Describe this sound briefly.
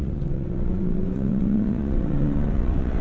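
Ford 5.4-litre three-valve Triton V8 pulling under full throttle in a 2007 F-150, its pitch climbing steadily.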